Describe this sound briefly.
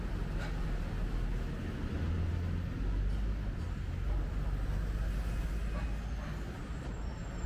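Street traffic.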